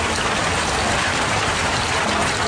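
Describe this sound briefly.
Gentle rain falling steadily, with a trickle of running water.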